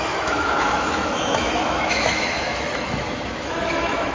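Badminton rally: several sharp racket hits on a shuttlecock at irregular intervals, over the steady background murmur of a large sports hall.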